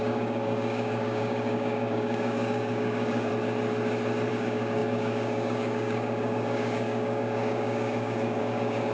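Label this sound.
boat engine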